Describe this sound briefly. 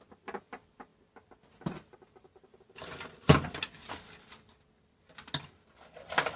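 Hand-tool handling on plastic modular circuit breakers: a screwdriver clicking and scraping at the terminal screws as a jumper wire is fitted, and tools clattering on the workbench.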